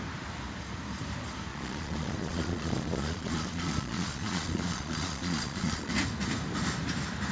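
Boxcars and autorack cars of a freight train rolling past: a steady rumble of steel wheels on rail, with a run of clicks and clatter from the wheels through the middle.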